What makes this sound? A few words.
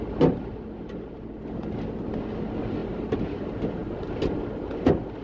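car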